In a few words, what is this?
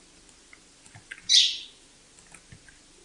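bird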